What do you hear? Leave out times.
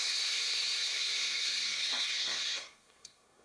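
A long direct-lung draw on a FreeMax Starre Pro sub-ohm tank: a steady hiss of air rushing through the tank's airflow and over the firing coil.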